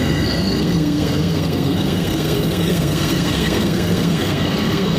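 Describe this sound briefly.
Amtrak Superliner bilevel passenger cars rolling past on a curve, their steel wheels squealing against the rail in several high steady tones that fade in and out over a continuous low rumble of wheels and trucks.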